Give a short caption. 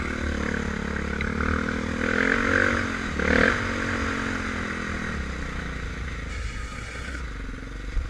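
Enduro dirt bike's engine running under changing throttle, the revs rising and falling as it rides a leaf-covered forest trail.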